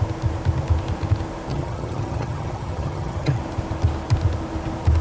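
Typing on a computer keyboard: irregular key clicks in two runs with a short pause between them, over a steady low hum.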